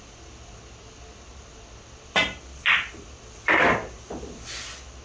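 Pool shot: the cue tip clicks against the cue ball, the cue ball clacks into the object ball about half a second later, and a louder knock with a short low tail follows about a second after that as the balls travel on.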